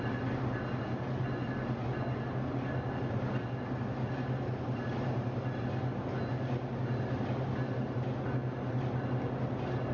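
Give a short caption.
Amtrak Siemens ACS-64 electric locomotive running with a steady hum and high, held whine tones from its electrical equipment.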